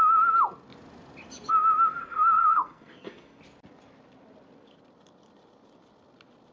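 A person whistling two long, slightly wavering notes, each sliding down at the end, followed by a few faint handling clicks.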